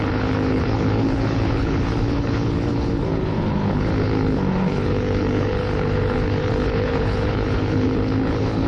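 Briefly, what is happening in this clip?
Single-cylinder four-stroke clone engine of a dirt-track racing kart running hard, heard from the driver's seat.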